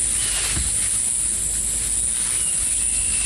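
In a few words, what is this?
rustling plants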